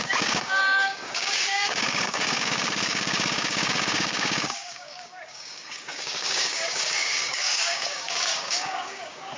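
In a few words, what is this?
airsoft gun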